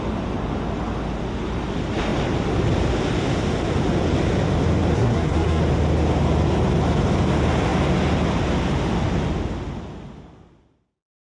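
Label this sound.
ocean waves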